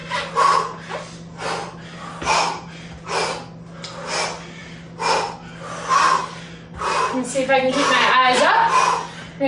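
Quick, forceful breaths in and out, about one a second, from a person working through repeated reverse lunge twists and pacing the breath against fatigue. A voice sounds briefly near the end.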